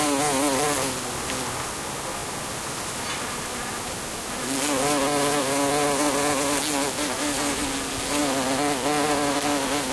Recording of a single bumblebee outside in a bush.